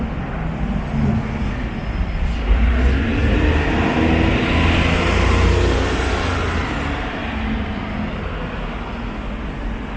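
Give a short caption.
City street traffic: road vehicles passing, with two louder passes that swell and fade.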